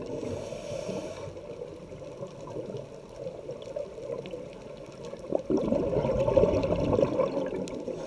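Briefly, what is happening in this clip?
Scuba diver breathing through a regulator underwater.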